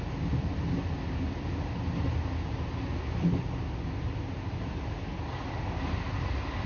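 ONCF passenger train running along the line, heard from inside the carriage: a steady low rumble of wheels on rails, with one brief louder knock about three seconds in.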